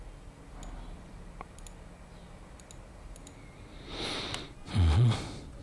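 Computer mouse clicking lightly a few times. About four and a half seconds in, a short, loud breath blows across the microphone just after a hissing intake, the loudest sound here.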